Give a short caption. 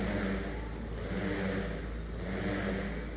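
Motorcycle engines revving as the bikes circle inside a steel-mesh globe of death.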